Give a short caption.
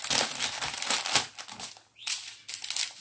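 Crinkling of a diamond painting kit's packaging as it is handled and opened.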